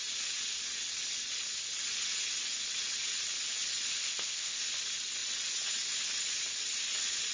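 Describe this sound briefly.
DC TIG welding arc burning at full amperage, 165 amps, on quarter-inch steel: a steady, high-pitched hiss that holds even throughout.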